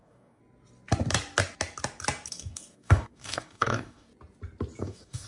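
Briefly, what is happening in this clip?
Chef's knife chopping peppers on a wooden cutting board, in runs of quick knocks, with scraping and clatter of kitchen utensils.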